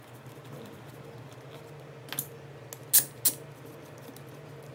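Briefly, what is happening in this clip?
Small sharp clicks of steel F-style bar clamps being set on a glued plywood assembly: a light click.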